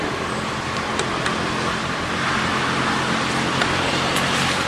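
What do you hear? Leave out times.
Steady outdoor background noise, an even hiss with a few faint clicks, with no calls from the monkeys.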